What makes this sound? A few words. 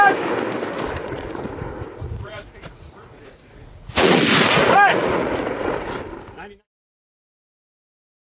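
rifle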